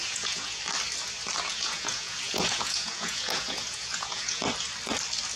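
Irregular sharp ticks and crackles in tree foliage, a few a second, over a steady hiss; the loudest come about two and a half and three and a half seconds in.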